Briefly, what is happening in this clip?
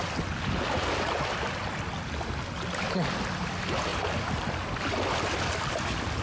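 Small waves washing onto a beach, with wind on the microphone.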